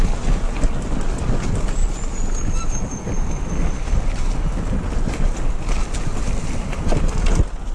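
Mountain bike riding down a dirt forest singletrack: wind buffeting the camera microphone over the rolling of knobby tyres, with frequent clicks and rattles from the bike over roots and bumps. A faint high whistle slides down in pitch for a couple of seconds from about one and a half seconds in.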